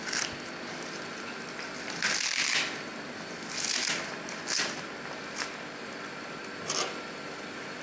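Fresh lettuce leaves rustling in short crackly bursts, about six of them, the loudest about two and a half seconds in, as the leaves are piled into a pot of curry and pushed down with a metal ladle.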